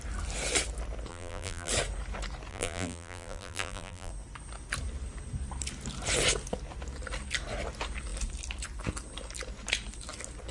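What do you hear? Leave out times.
Close-miked eating sounds: wet chewing and lip smacking as someone eats mutton curry and rice with her hands, with irregular sharp mouth clicks and a few louder smacks.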